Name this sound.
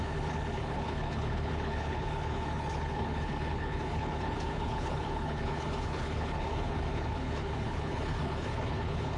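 tractor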